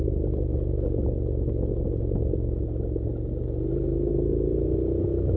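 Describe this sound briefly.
Honda NC700 parallel-twin motorcycle engine running at low revs on a loose gravel dirt road, its pitch rising and falling several times with the throttle, over a constant low rumble and clatter from the bike.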